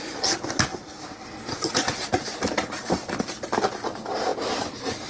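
Cardboard packaging being opened by hand: the lid and flaps rub, scrape and are folded back, with a few sharp taps of card about a second in.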